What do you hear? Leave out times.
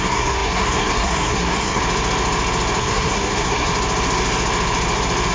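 Detroit DD15 14.8-litre inline-six diesel engine idling steadily.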